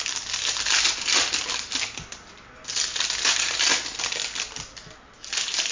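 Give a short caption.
Foil wrappers of Panini Prizm football card packs crinkling and tearing as the packs are ripped open by hand, in three bursts of rustling with short pauses between.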